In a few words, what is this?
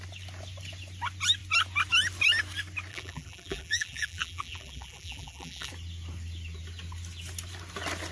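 animal calls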